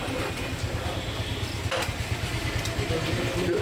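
A single sharp click about two seconds in: a carrom striker flicked across the wooden board and clacking against a piece. A low steady background hum runs under it.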